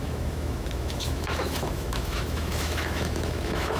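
Pages of a large picture book being handled and turned: faint papery rustles and a few soft taps, more of them in the second half, over a low steady hum.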